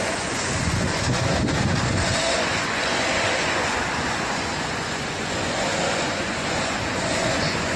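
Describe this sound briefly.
Outdoor street noise: a steady rush like traffic on a wet road.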